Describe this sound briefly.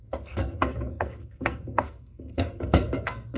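A cooking utensil scraping and clacking irregularly against a nonstick frying pan while dumplings and salt fish with tomatoes are stirred and turned.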